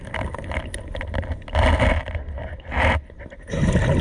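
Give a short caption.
Scuba diver breathing through a regulator underwater.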